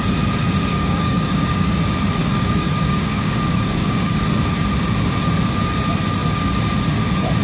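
Steady cabin noise inside an Airbus A321 airliner on approach: a constant low rumble of engines and airflow with hiss, and a thin steady whine held at one pitch throughout.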